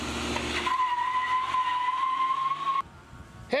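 A car with a steady high-pitched squeal over loud engine and road noise, cutting off abruptly about three seconds in. A man's voice starts right at the end.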